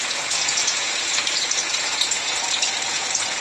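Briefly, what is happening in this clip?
Sabudana vadas deep-frying in hot oil in a kadai, a steady sizzle with a few clicks of a slotted steel spoon.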